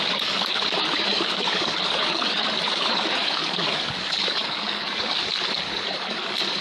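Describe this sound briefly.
Shallow stream water rushing and splashing as someone wades through it in wellies.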